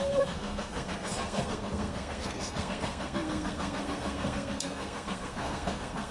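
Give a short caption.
Steady rumble of a steam-hauled railway carriage running along the track, heard from inside the carriage.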